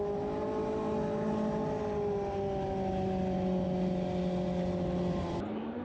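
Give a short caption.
Race jet ski engine idling steadily.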